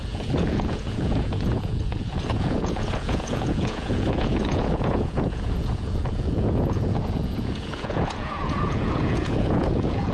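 Heavy wind buffeting the microphone of a camera riding on a mountain bike, surging and easing unevenly, with scattered knocks and rattles from the bike over rough ground.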